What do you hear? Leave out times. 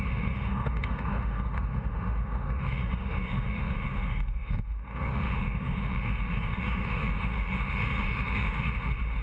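Steady wind noise on a handlebar-mounted camera's microphone from riding a road bike at speed, with road vibration through the bars.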